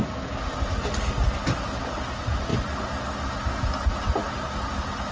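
Small knocks, clicks and low thumps of hand tools and metal parts being handled while a Husqvarna 357XP chainsaw powerhead is taken apart, over a steady low background hum.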